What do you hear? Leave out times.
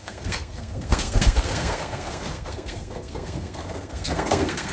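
Racing pigeons cooing, with rustling, scuffling and sharp knocks throughout as the birds are caught by hand and moved into the loft.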